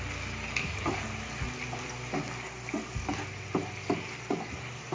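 Chicken cubes and bell peppers sizzling steadily in a frying pan while a wooden spatula stirs them, with repeated short knocks and scrapes of the spatula against the pan.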